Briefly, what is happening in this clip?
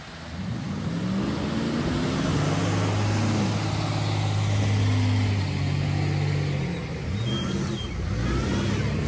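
Pickup truck engines revving under load during a tow-strap recovery, one truck pulling another on a muddy trail.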